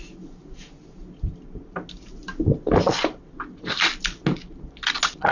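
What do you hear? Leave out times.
Beer swallowed in gulps from a can, close-miked.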